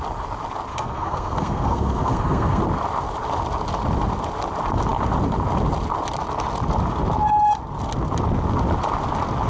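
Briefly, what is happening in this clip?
Fat-bike tandem riding over a rough gravel track: a steady rumble and rattle of the wide tyres and bike over the stones, mixed with wind buffeting the microphone.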